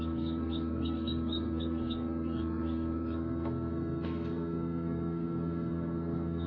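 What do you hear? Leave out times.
Steady hum of an egg incubator running, with newly hatched ducklings peeping in three runs of quick, high peeps.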